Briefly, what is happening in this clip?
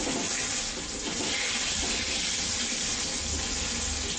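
Besan-coated brinjal slices frying in hot mustard oil in a kadai, a steady sizzling hiss with a few knocks of a spatula in the pan.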